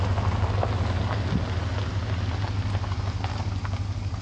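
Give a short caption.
A minivan driving slowly along a gravel driveway: a steady engine hum with the light crackle of tyres on gravel.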